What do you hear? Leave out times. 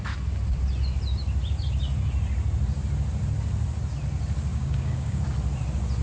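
Small birds chirping here and there over a steady low rumble of wind on the microphone, outdoors among the nursery plants.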